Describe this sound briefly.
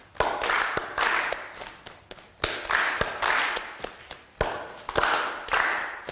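Hands clapping a repeating minimalist rhythm of quarters and eighths in two parts, one part clapping every fourth beat a little short so that it gradually drifts ahead of the other, phase-style.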